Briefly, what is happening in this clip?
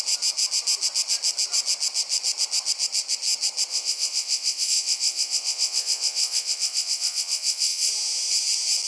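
A dense chorus of summer insects, a high-pitched chirring of rapid, even pulses that keeps on steadily.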